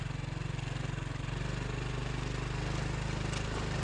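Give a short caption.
Small motorcycle engine running while riding.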